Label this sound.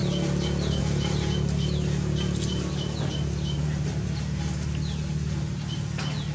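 bird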